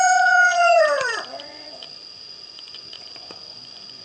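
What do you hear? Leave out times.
Rooster crowing.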